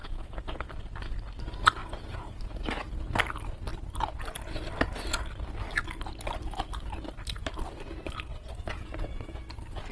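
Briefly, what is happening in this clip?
Close-miked chewing and crunching of a mouthful of rice and side dishes eaten by hand, with many irregular sharp wet mouth clicks over a steady low hum.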